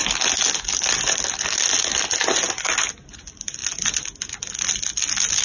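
Clear plastic packet crinkling and crackling as a small tassel is unwrapped by hand, with a short lull a little past halfway.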